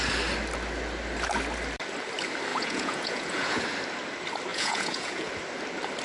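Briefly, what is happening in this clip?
Shallow river water running steadily, with a few short splashes as a large rainbow trout is grabbed and lifted by hand in the shallows.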